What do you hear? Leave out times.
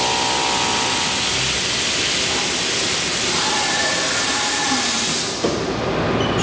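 Haas VM3 CNC mill cutting aluminium with a 2-inch dovetail cutter under flood coolant.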